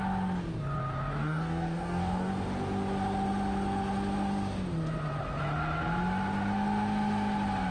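Honda Civic drift car's engine heard from inside the cabin, held at high revs on track, with the revs dropping sharply twice, about half a second in and again about five seconds in, and climbing back each time.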